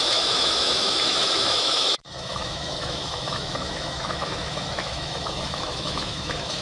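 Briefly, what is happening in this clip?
Pot of pork and bamboo-shoot stew simmering on a gas burner, a steady hiss, with a few sharp knocks of the ladle against the pot.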